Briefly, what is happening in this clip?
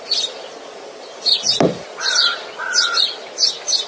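Many small birds chirping steadily.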